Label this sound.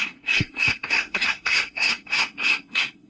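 screw threads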